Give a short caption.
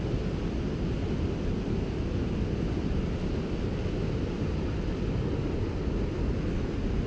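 Whitewater river rapids rushing over rocks, a loud, steady, deep rush of water with no breaks.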